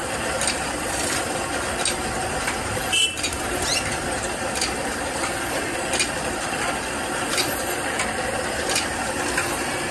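Horizontal band sawmill running steadily, with scattered knocks as the log is shifted on its carriage and a brief high toot about three seconds in.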